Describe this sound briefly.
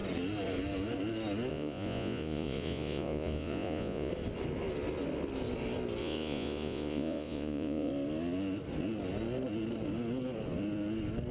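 Motocross dirt bike's engine heard from on board while riding, the revs repeatedly climbing and dropping back as the rider works the throttle and gears.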